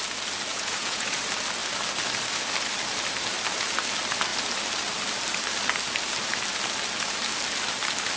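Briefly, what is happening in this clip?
Rain falling steadily, with scattered drops tapping.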